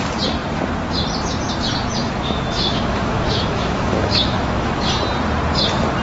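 A bird chirping repeatedly, one short high note about every two-thirds of a second, with a quick run of notes about one and a half seconds in.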